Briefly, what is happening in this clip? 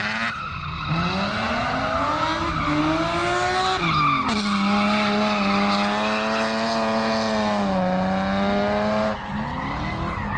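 Drift cars' engines revving hard, the pitch climbing and dropping again and again as the throttle is worked through the slides, over the hiss and squeal of spinning rear tyres.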